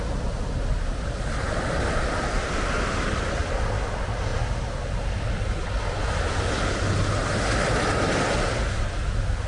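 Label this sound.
sea waves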